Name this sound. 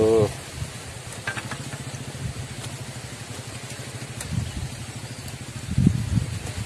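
ambience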